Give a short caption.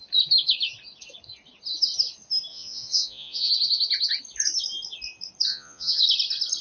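Small songbirds chirping and singing in many short, high repeated phrases.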